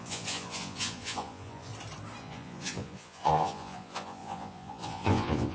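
Scattered light clicks and knocks of things being handled around a home, with a sharper knock nearly three and a half seconds in and a few more knocks about a second before the end.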